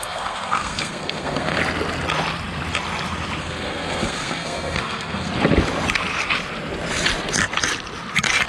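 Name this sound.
waves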